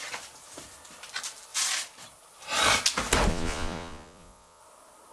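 A few light knocks and rustles, then a heavy scraping thud about two and a half seconds in that lasts over a second before dying away.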